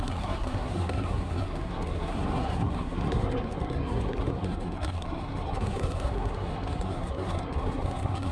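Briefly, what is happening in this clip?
Steady wind buffeting on the microphone while riding a cross bike along a road, a loud low rumble with road noise mixed in.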